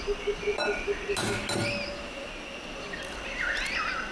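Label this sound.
egg cracking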